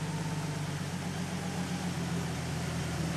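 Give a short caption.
Jeep Wrangler TJ engine idling steadily.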